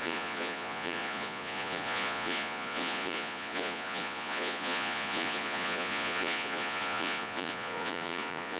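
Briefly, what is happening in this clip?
Wheels of a passing relief train, passenger coaches and a rail-mounted breakdown crane wagon, clattering over the rail joints in a steady clickety-clack.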